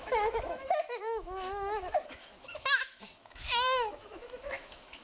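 Baby laughing and squealing in a few high, wavering calls, the longest lasting about a second.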